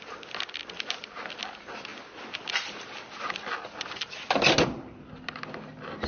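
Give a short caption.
A bunch of keys jingling in a quiet hallway, a steady run of small clicks and rattles.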